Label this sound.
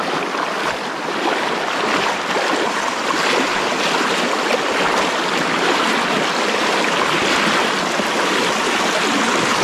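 river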